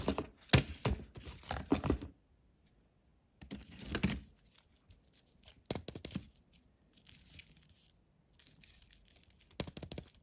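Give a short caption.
Thin foil wrapper of a Kinder Surprise chocolate egg crinkling and tearing as fingers peel it away from the egg. Short scattered bursts of crinkling come first.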